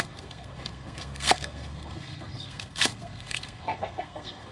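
A cleaver chopping green vegetable stems on a wooden board: a few sharp strikes, spaced irregularly. Hens cluck in the background near the end.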